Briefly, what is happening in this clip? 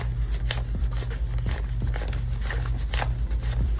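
Paper banknotes, US five-dollar bills, counted by hand: a quick, uneven run of crisp flicks and rustles as each note is peeled off the stack, over a steady low hum.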